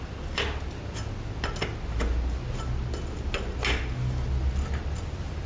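A few light, scattered clicks and taps from hands handling metal parts under a motorcycle engine, the sharpest about four seconds in, over a faint low steady hum.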